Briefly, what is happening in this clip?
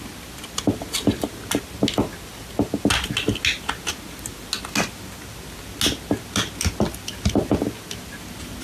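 Irregular light clicks and taps of hard plastic being handled: a small plastic electrical junction box and its snap-on cover worked by hand, a few sharper clicks among many faint ones.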